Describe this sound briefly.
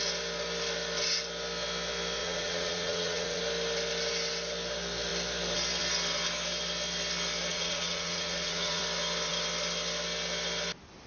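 Bench grinder running with a wire wheel scrubbing rust off a pocket knife's steel springs and blade: a steady motor hum under a hiss that rises and falls as the part is pressed to the wheel.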